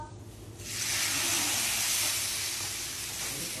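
Sauce sizzling and hissing on hot grilled mutton chops, frothing up as it hits the meat. The hiss starts about a second in and dies down toward the end.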